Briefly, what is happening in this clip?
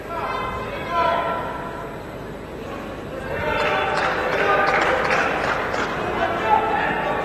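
Coaches and spectators shouting in a large sports hall, in several spells, with occasional thuds from the judoka's feet and bodies on the tatami.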